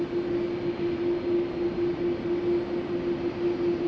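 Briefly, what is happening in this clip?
Twin General Electric CF6-80E1 turbofans of an Airbus A330-300 at taxi idle as the airliner rolls slowly past: a steady hum over an even rushing noise.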